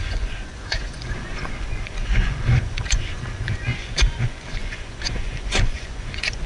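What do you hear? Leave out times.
Ice tools being planted into a snow-covered slope.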